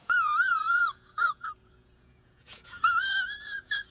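A man crying in a high, wavering falsetto wail. There is one long cry near the start, a couple of short sobs, and a second long wail near the end.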